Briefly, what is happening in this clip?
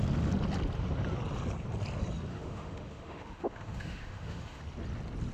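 Wind buffeting the microphone over choppy lake water around a small wooden boat, a steady rushing noise.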